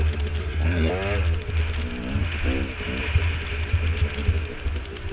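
Dirt bike engine revving up and down in surges as it climbs a steep loose hill, over a steady low rumble.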